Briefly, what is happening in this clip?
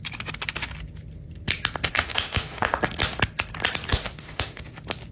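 Thin plastic packaging crinkling and tearing as a surprise toy capsule's peel-off lid and a small toy's clear plastic wrapper are opened by hand, in several spells of sharp crackling with pauses between.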